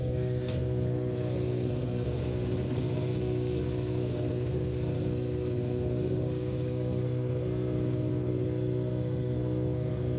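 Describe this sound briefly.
Kawasaki ZX10R inline-four engine held at steady high revs against the launch-control rev limiter.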